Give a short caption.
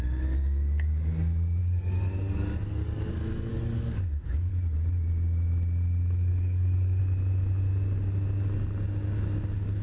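Motorcycle engine heard from on board the bike, a Kawasaki 1400GTR touring bike, over a loud low rumble.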